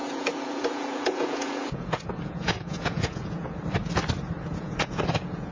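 Bottles and jars being set into plastic refrigerator door shelves: a quick run of light clicks and taps, several a second, over a steady hum.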